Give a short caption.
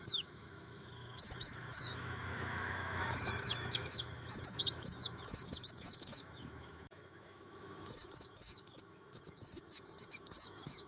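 Caged white-eye of the Buxton's type (pleci buxtoni) singing.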